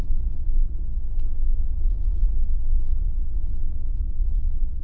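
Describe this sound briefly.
Pair of American Bass XR 15-inch subwoofers in ported boxes playing a loud, deep bass test-sweep tone.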